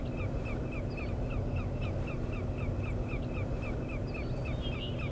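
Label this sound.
animal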